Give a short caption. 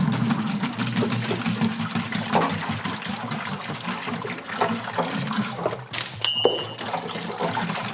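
Water gushing and splashing out of the element port of an undrained electric water heater tank as the old heating element is unscrewed, pouring into a bucket below.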